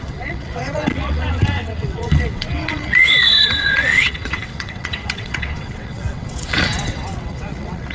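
Players calling out during a soccer game, with two dull thuds of the ball being kicked a second or two in. About two and a half seconds in comes a loud whistle lasting about a second, its pitch rising briefly and then falling.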